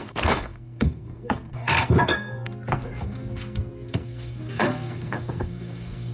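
Food-prep handling at a kitchen counter: a quick run of sharp knocks and taps from meat packaging, a knife and a cutting board being handled, then a steady hiss through the second half.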